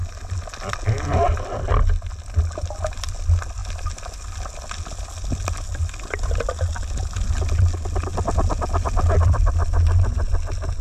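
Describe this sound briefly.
Muffled underwater sound heard through a diving camera housing: water sloshing and gurgling over a low rumble, with irregular knocks.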